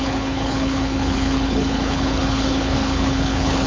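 Steady mechanical hum with a constant mid-pitched tone, from the ground hydraulic and electrical power running a parked Lockheed F-104 while its flight controls are worked.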